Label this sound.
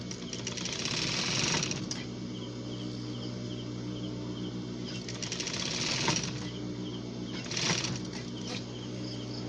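sewing machine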